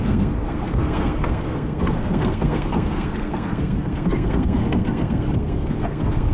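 Water lapping and slapping against the wooden hull of a small sailing canoe under way in shallow water, in short irregular splashes, with wind on the microphone and a faint steady hum underneath.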